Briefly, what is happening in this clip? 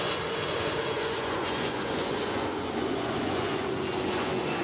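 Four-engine Boeing 747-400 jet on landing approach.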